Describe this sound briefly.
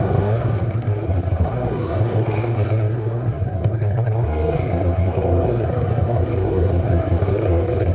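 Snowmobile engine running under way, heard from aboard, its pitch rising and falling as the throttle opens and eases, over a deep steady rumble.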